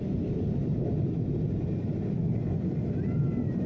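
Automatic car wash air dryer blowers running, a steady loud rush of air heard from inside the car. A faint, high, wavering tone comes in about three seconds in.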